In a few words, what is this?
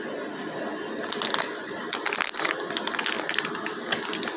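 handling noise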